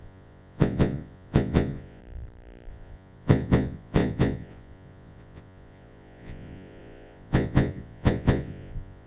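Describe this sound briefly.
Tanfoglio 9mm pistol shots fired in quick pairs and groups with short pauses between, about two dozen in all. A brief steady ring follows a few of the last shots.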